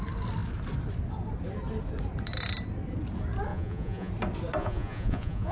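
Spinning rod and reel being handled: scattered clicks and one short, sharp rasp about two and a half seconds in, over a steady low rumble of wind on the microphone. Faint voices are heard.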